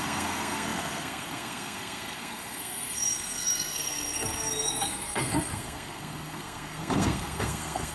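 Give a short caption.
Mack automated side-loader garbage truck running, its engine rising and falling as the hydraulic arm lifts and empties curbside cans.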